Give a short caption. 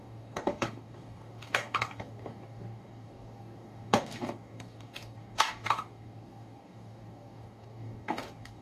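Hard plastic parts of an egg mold clicking and snapping as they are handled and fitted into a round plastic base.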